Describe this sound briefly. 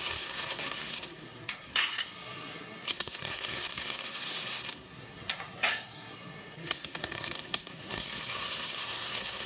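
MIG welding torch laying short welds on steel bars.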